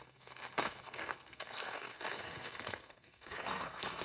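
Plastic hardware bag crinkling and rustling in the hands as it is torn open, in irregular bursts, loudest about two seconds and three and a half seconds in.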